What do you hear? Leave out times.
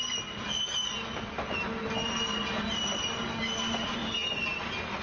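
Loaded freight-train flatcars rolling past close by, their steel wheels squealing on the rails in several wavering high-pitched tones.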